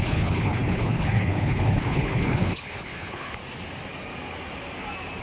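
Spinning amusement ride with ride cars in motion, running with a loud, steady low rumble. About two and a half seconds in it drops suddenly to a quieter steady noise.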